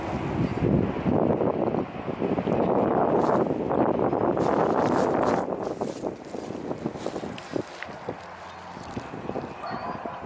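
Wind buffeting the microphone outdoors in rough gusts, strongest from about one to six seconds in, then easing off.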